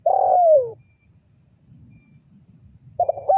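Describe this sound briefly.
Spotted dove cooing.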